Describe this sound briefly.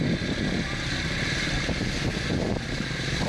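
Small motorcycle engine running as it rides through a shallow river, with water splashing under the tyres and wind buffeting the microphone, a constant rough rumble.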